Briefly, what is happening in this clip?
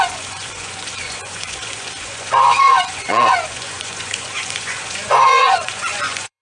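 African goose, a domestic breed descended from the swan goose, honking loudly.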